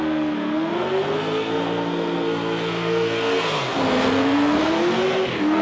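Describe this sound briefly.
HSV Clubsport V8 held at high revs during a burnout, its rear tyres spinning and squealing.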